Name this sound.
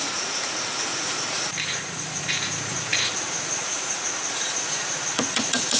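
knocking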